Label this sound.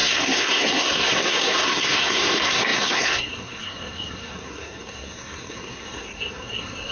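water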